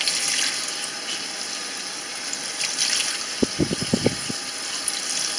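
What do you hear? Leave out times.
Water running from a kitchen faucet onto a clump of wool being rinsed by hand in a stainless steel sink, washing the excess pokeberry dye out.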